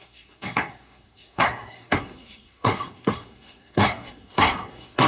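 A series of sharp knocks at a steady pace of about two a second, each ringing briefly, like hard objects being struck or stepped on.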